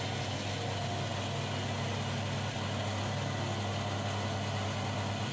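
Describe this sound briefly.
Abrasive chop saw cutting through a length of steel: a steady motor hum under a dense grinding noise.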